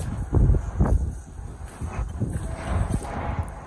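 Footsteps crunching on a gravel yard: a few uneven steps while walking.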